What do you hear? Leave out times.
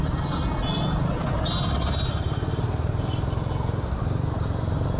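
Motorcycle running along the road.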